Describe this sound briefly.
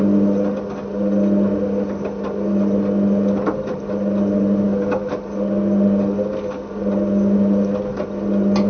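Hoover Optima OPH714D washing machine in its pre-wash.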